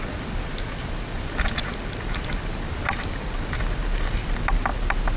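A hose sprays water over a plastic kayak hull, a low steady hiss. A few sharp knocks or clicks sound over it, the loudest about two and a half seconds in and several more near the end.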